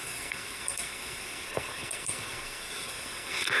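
A handful of faint, scattered computer mouse clicks.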